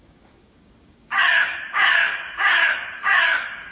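A crow cawing four times in quick succession, starting about a second in, each caw about half a second long and evenly spaced.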